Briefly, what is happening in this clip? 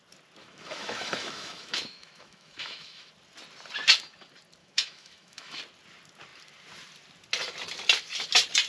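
Camp cooking gear being handled, with a sharp click, rustling and single knocks.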